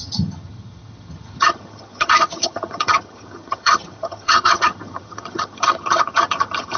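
Scissors snipping repeatedly, trimming excess fabric trim around a jar lid: a quick, irregular run of sharp clicks, starting about a second in.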